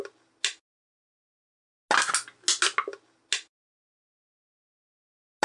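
Aluminium soda can being crushed: a quick run of sharp metallic crunches and crackles, heard twice, each run lasting about a second, with a pause of about a second and a half between.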